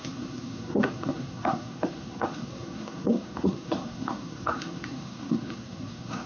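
Spatula knocking and scraping against a glass mixing bowl while folding meringue into cake batter: soft, irregular knocks, two or three a second, that stop about five and a half seconds in.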